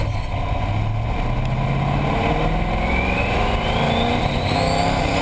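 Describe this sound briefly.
Ferrari 288 GTO's twin-turbo V8 at full throttle, its pitch climbing in repeated sweeps through the gears, under heavy wind rush on a wing-mounted camera.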